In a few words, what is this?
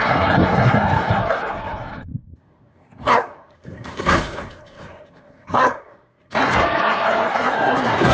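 dog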